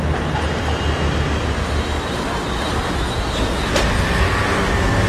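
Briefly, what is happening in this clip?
Steady low mechanical hum of an engine or machinery running, over outdoor background noise.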